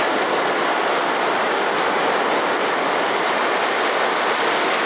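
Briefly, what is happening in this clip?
Small ocean waves breaking and washing over the shallows: a steady surf hiss that swells and eases as each wave comes in.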